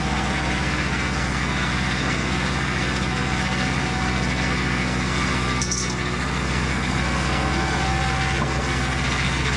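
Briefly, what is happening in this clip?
Mobile Dimension sawmill's Volkswagen air-cooled flat-four engine, the same engine as in a VW Beetle, running steadily.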